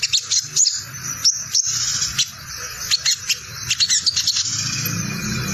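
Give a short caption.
Olive-backed sunbird (sogon) giving its rapid, continuous twittering "ngriwik" chatter, a tangled run of quick high chirps, used as a lure call to make other sunbirds answer.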